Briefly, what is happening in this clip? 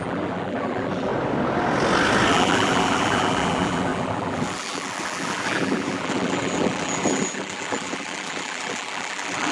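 Fire engines running, including a Magirus aerial ladder truck idling with a steady engine note, under heavy wind noise on the microphone. The sound changes abruptly several times.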